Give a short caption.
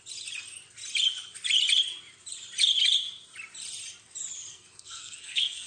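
Several caged budgerigars chattering: a steady stream of short, high-pitched chirps and squawks.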